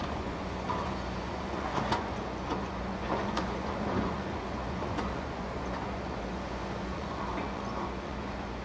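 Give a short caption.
Crawler hydraulic excavator's diesel engine running steadily as the machine swings and works its boom in a river.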